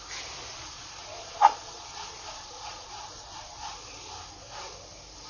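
Grated beetroot sizzling faintly as it fries in a pan, being stirred, with a sharp clink about one and a half seconds in and a few light taps.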